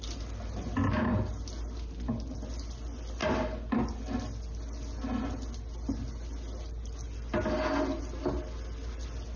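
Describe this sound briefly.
Kitchen faucet running water into a sink as a metal gas-stove grate is rinsed under it, with the grate clanking against the sink several times.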